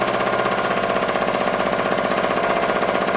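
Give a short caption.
Hydraulic press running steadily as its ram bears down on sweet gum seed pods and flattens them.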